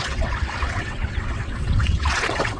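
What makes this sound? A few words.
wading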